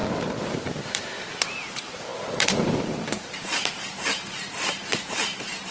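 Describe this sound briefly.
Small wood campfire of split kindling crackling.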